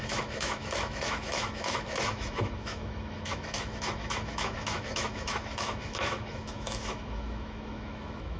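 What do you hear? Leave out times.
Kitchen knife slicing a shallot on a bamboo cutting board.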